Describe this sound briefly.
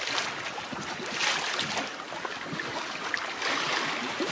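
Bow wave of the sail training ship STS Malcolm Miller washing along the hull, heard from the lee quarter while she sails in a light wind. A steady rushing wash that swells into louder surges.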